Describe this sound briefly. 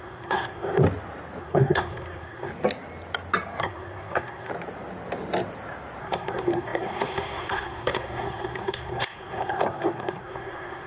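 Metal spoon clinking and scraping against a metal cooking pot and a china plate as food is spooned out, in scattered sharp clicks with quiet gaps between.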